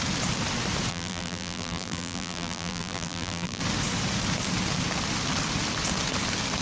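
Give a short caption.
Steady rainfall: an even hiss of rain with many scattered, sharp drop ticks.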